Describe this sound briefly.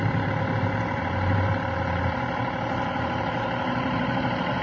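Diesel engine of a Scania 440 6x6 tractor unit running steadily as it hauls a heavy lowboy trailer carrying an excavator, heard from inside a car.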